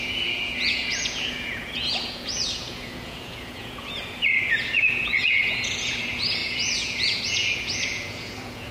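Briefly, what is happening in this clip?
Wild forest birds calling.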